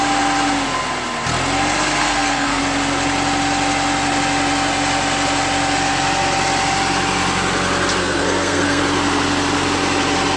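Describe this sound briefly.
Engine of a tracked, remote-controlled boom lift running steadily.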